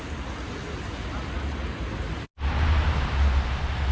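Outdoor street ambience: a steady noisy hiss, then, after a brief break in the sound about two and a half seconds in, a louder low rumble of wind on the microphone.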